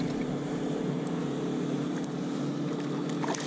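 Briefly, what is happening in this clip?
A boat motor running with a steady hum, and a few light ticks over it.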